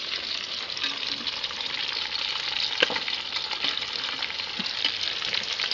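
Whole marinated quails deep-frying in hot oil: a steady crackling sizzle. Through it come spoon clinks and scrapes as the birds are turned over, with one sharper click about two and a half seconds in.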